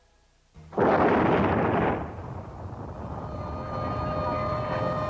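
A bomb explosion: a sudden loud blast about a second in that dies away over about a second, then a siren starts up and grows louder.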